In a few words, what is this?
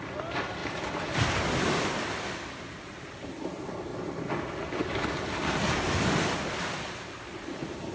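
ocean waves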